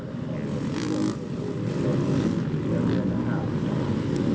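Motor vehicle engines running steadily, their pitch wavering.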